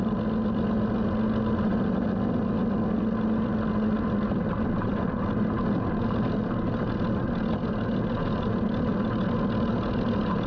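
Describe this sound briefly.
The 16,000 cc F6 T-head engine of a roadster built on a 1919 Seagrave fire pumper, running steadily as the car drives along.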